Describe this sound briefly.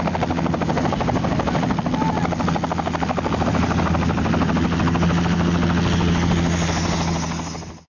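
Loud helicopter running, with the fast, even beat of its rotor blades over a steady engine hum.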